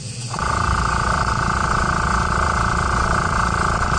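Small tankless airbrush compressor running steadily under load as air flows out through the held-open airbrush, set at 30 psi. The steady sound with its hiss of escaping air starts about half a second in.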